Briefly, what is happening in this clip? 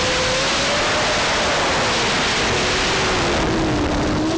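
MB Epic 280 mini H-frame FPV quadcopter on a 5S battery in flight, heard from its onboard camera: a loud motor whine that rises and falls with throttle over a heavy rushing noise from the propellers and the airflow.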